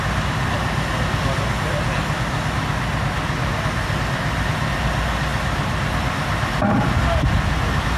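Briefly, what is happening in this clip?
Diesel engine of a lorry-mounted crane truck running steadily, a low even rumble.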